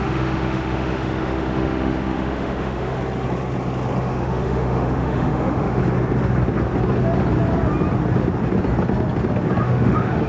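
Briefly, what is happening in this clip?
A 15-inch gauge diesel locomotive passing close by, its engine running with a steady drone.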